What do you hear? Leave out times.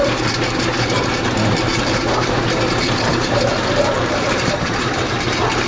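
Homemade belt-driven meat grinder powered by a 3-horsepower electric motor, running steadily while grinding raw pork.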